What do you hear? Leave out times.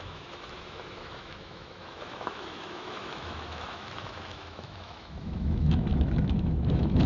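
Vehicle driving on a gravel road, heard from inside the cab.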